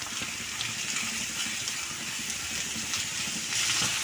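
Diced raw chicken and chopped onions frying faintly in a pan, with a few light knocks and scrapes of a wooden spatula turning them.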